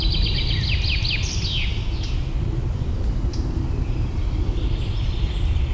Boowald - sound atmo on a normal day in spring
This the sound atmosphere during a normal day in spring: Birds, airliners cracking sounds in the forest.